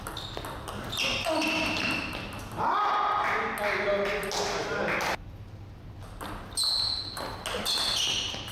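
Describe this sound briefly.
Table tennis ball being struck back and forth in a rally, a series of short sharp clicks off the bats and table.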